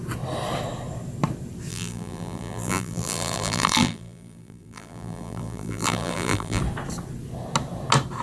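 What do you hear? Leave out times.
Handling clicks and knocks on a bolt-action rifle over a low room murmur.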